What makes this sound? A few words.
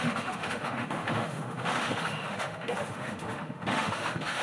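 hydraulic breaker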